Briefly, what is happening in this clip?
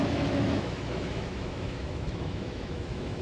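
Boat under way at speed on a lake: Honda outboard motor running steadily under the rush of water along the hull and heavy wind on the microphone.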